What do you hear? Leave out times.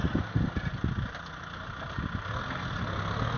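Kubota M6040SU tractor's diesel engine running under load as it pulls a disc plough through a field.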